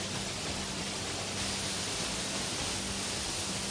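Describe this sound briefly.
Waterfall: water falling down a rock face and splashing below, making a loud, steady, even rushing hiss.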